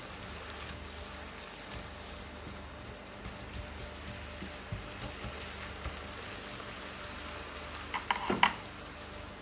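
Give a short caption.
Diced wild boar meat sizzling steadily in a frying pan as it is stirred with a spatula.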